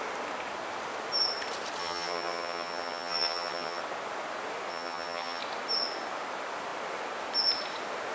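A small bird calling: four short, high chirps about two seconds apart over a steady background hiss.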